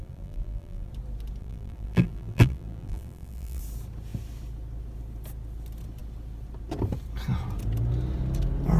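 Car engine idling at a standstill, heard from inside the cabin as a steady low rumble, with two sharp clicks about two seconds in. Near the end the rumble grows louder as the car pulls away.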